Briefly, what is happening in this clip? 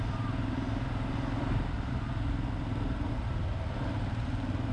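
Royal Enfield Himalayan's 411cc single-cylinder engine running steadily under way, with wind and road noise.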